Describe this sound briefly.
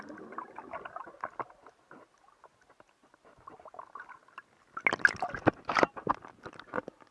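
Underwater sound picked up by a GoPro action camera in shallow water.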